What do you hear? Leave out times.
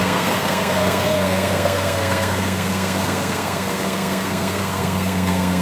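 Small rice combine harvester running steadily as it cuts and threshes, a continuous low engine drone with a strong low hum.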